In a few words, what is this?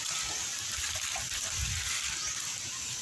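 rustling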